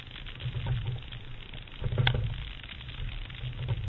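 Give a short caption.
Single racing scull being rowed through drill strokes.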